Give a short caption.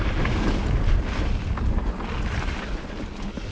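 Mountain bike ridden along a dirt trail: wind rushing over the microphone and tyres rolling on dirt, with scattered sharp clicks and rattles from the bike.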